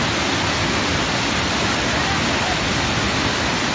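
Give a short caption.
Floodwater from an overflowing lake pouring over a stepped stone weir: a steady, unbroken rush of water.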